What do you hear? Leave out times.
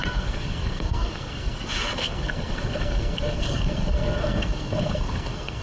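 Lake water splashing and lapping around plastic kayaks while a swimmer climbs back onto one, with a few sharp knocks.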